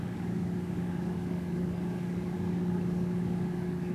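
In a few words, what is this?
room hum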